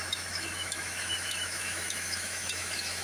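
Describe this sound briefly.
Tractor diesel engine running steadily, driving a borewell pump head by a long flat belt from its pulley.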